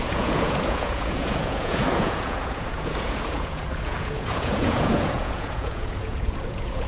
Dois de Julho, Salvador - BA, Brasil - Roza/Azul
Som do mar batendo nas pedras do solar do unhão. Em Salvador, ao lado do MAM da Bahia.
Utilizando Zoom
Feito por Raí Gandra para a disciplina de Sonorização I UFRB Marina Mapurunga